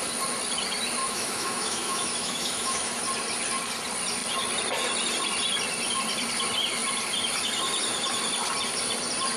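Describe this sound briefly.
Rainforest insects droning steadily at a high pitch, with bird calls.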